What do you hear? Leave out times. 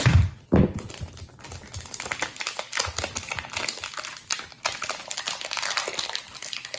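Plastic packaging crinkling and rustling as a speedcube's shrink-wrapped box is cut open and the cube is pulled out of its clear plastic bag.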